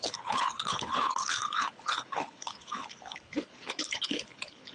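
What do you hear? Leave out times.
Loud crunchy bites and chewing of a crumbly white stick, a rapid irregular run of sharp crackles and crunches with short pauses between mouthfuls.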